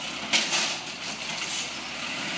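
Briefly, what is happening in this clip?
Automated side-loader garbage truck at work.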